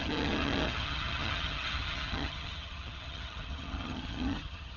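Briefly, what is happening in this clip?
Motocross bike engine revving up and easing off in repeated rising sweeps as the rider accelerates along the track, heard from the rider's helmet over a steady low rumble.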